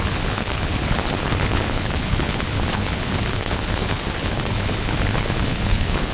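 Steady hiss of an old film soundtrack transfer with no recorded sound, a low mains-like hum underneath and scattered faint clicks and crackles.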